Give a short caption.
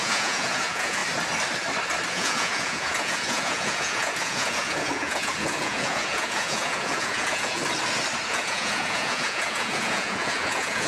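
Diesel locomotive of a passenger express approaching, its engine drone growing louder.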